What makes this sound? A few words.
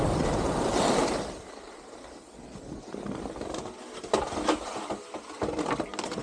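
skis on snow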